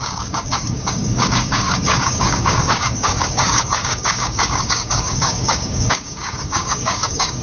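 A wide flat bristle brush swept rapidly back and forth across a canvas, a fast run of scratchy strokes, several a second, as a clean brush blends and softens wet oil paint.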